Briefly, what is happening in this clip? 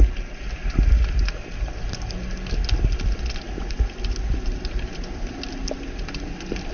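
Underwater ambience.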